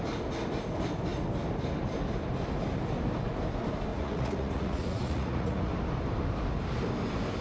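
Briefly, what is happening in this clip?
A Budd R32 subway train pulling into an underground station and slowing to a stop.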